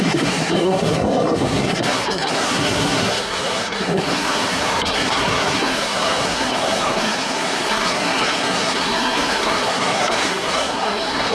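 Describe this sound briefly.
Hyundai i20 heard from inside its cabin while driving slowly.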